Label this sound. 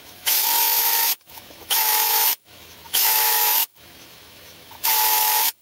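router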